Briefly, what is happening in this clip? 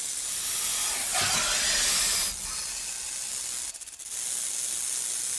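Rattlesnake rattling its tail: a loud, steady high buzzing hiss.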